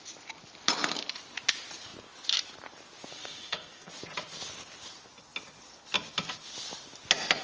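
Torque wrench ratcheting, with scattered metallic clicks and knocks, while the upper brake caliper carrier bolt is done up on the rear hub.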